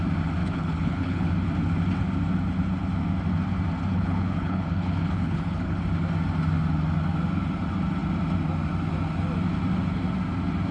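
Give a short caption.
Crown Sumo rice combine harvester running steadily as it drives and cuts through the paddy.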